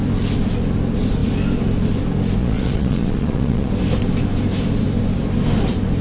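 A steady low mechanical hum, even and unchanging throughout.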